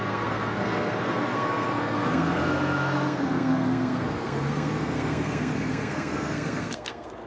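Large container forklift's engine running under load, revving up about two seconds in and dropping away near the end.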